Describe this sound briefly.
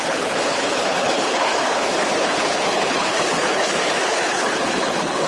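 Two freight trains passing each other on adjacent tracks: steel wheels rolling and clattering over the rails in a loud, steady rush, with a faint high wheel squeal now and then.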